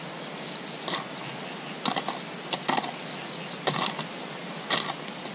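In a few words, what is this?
hand tool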